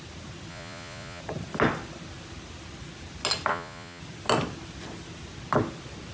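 Wooden blocks being handled on a wooden workbench: about six short, sharp knocks of wood against wood as pieces are fitted together and set down, the loudest a little over one and a half seconds in.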